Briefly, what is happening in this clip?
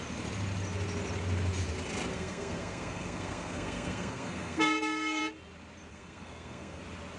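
Busy, crowded street traffic: engines running and vehicle horns honking again and again.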